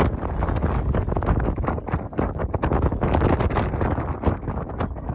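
Wind buffeting the camera's microphone in a loud, gusty rumble, with footsteps on dry, stony ground showing through as irregular steps.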